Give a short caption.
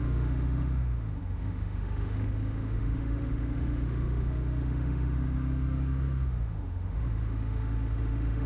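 Kawasaki KLR650 single-cylinder four-stroke motorcycle engine under way on a gravel road.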